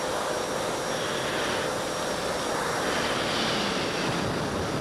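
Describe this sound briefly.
A hexacopter's six brushless motors (Multistar Elite 2204/2300KV) spinning Gemfan 5x3 three-blade props in flight: a steady, loud whine whose pitch wavers slightly, over a continuous rushing noise.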